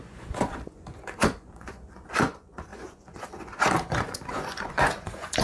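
Cardboard box being handled and opened: a few sharp knocks and taps, the loudest about two seconds in, then scraping and sliding with more taps as the inner box is drawn out of its printed outer sleeve.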